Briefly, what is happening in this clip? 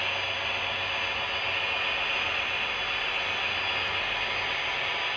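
Model railroad freight train rolling past on the track: a steady whirring rumble of wheels on the rails.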